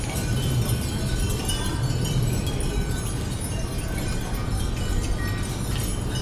Escher Wyss, Zürich, Sound and the City - Sound and the City #16
Klangliche Intervention im Stadtraum: hohe Klingelgeräusche schärfen die Wahrnehmung für das urbane Soundscape. Unter der Viaduktbrücke ist ein vom Wind bespieltes Klangobjekt angebracht, das den urbanen Raum stark umfärbt. Der enge Strassenzug, der auf die Brücke hinführt, transportiert die Verkehrsgeräusche der Hardbrücke als tiefes Rumpeln, die Ventilatoren der nahen Kehrichtverbrennungsanlage grundieren. Die Rufe eines Kindes wirken zwischen den groben Steinwänden des Viadukts wie in einem Innenraum.
Art and the City: Franziska Furter (Mojo, 2012)
Zurich, Switzerland, July 2012